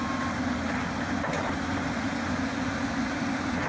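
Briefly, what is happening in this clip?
John Deere tracked excavator's diesel engine running steadily under load.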